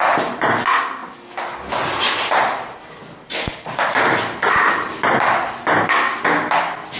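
Table tennis ball clicking off the paddles and the table in a rally, two or three sharp clicks a second, with a short break about a second in before the rally picks up again about three seconds in.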